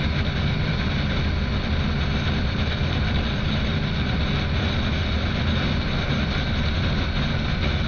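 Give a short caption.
Yamaha FZ6 motorcycle's inline-four engine running at steady cruising speed, around 100–120 km/h, heard under a constant rush of wind over the rider's camera microphone.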